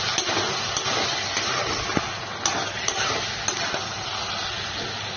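Gourd sabzi sizzling in a steel kadai while a spatula stirs it, with a few sharp taps and scrapes of the spatula on the pan. The sizzle slowly eases off.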